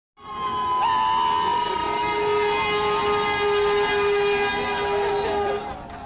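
A school bus's horn blaring one long, loud, steady chord of several pitches for about five seconds. It starts about half a second in and cuts off just before the end.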